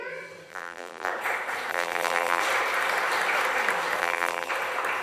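Audience applauding: the clapping builds about a second in, holds steady, and fades out near the end.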